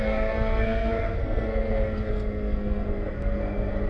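1999 Spec Miata's 1.8-litre four-cylinder engine running hard at about 6,000–6,400 rpm in fifth gear, heard from inside the cockpit. The pitch eases down slightly in the first second or two as the revs drop, then holds steady.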